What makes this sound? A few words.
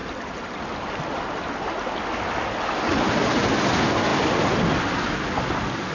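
ocean waves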